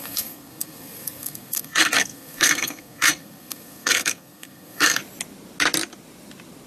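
Brass revolver cartridge cases clinking: a sharp click about half a second in, then six metallic clinks about two-thirds of a second to a second apart, each with a quick rattle of bounces.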